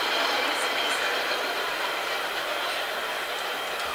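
MBTA Orange Line subway train passing, a steady rumble and hiss with faint high steady tones that slowly fades.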